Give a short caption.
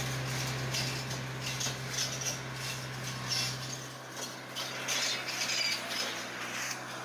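Valtra 785 tractor's diesel engine running steadily, powering a boom-mounted multi-blade rotary saw.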